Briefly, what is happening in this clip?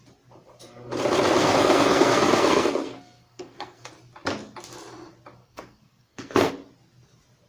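Domestic electric sewing machine stitching a seam through fabric in stop-start runs.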